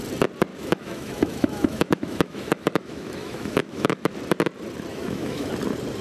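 Fireworks bursting in a rapid, irregular string of sharp bangs and cracks for about five seconds, then stopping.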